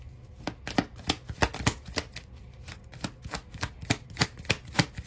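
A deck of affirmation cards being shuffled by hand, a steady rhythm of soft card slaps at about three or four a second, starting about half a second in.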